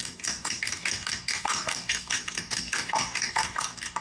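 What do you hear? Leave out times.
Metal fork whisking eggs in a ceramic bowl, its tines clinking rapidly against the bowl's sides.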